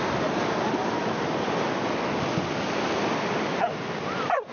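Steady wash of ocean surf, with wind on the microphone. A couple of short squeaky sliding sounds about four seconds in.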